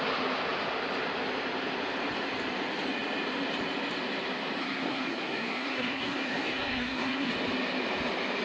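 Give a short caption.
Passenger train hauled by an electric locomotive passing close by.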